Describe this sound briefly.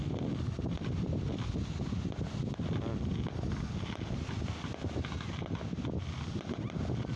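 Wind buffeting the microphone, with scattered pops of fireworks bursting.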